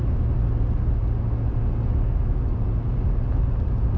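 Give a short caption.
Car driving steadily, heard from inside the cabin: a constant low drone of engine and tyres with an even hiss of road noise above it.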